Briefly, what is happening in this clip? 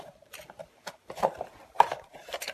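Scallop shells (Pecten and Chlamys) clicking and clattering against each other as they are handled, sorted and set down, in irregular light clinks.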